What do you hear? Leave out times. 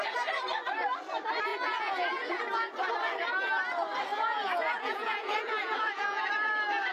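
Many voices at once: a crowd of people talking and calling out over one another in a packed room, with no single speaker standing out.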